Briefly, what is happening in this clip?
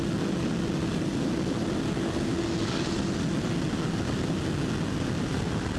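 Honda CBR1000RR Fireblade's inline-four engine running steadily at highway speed under heavy wind rush on the microphone.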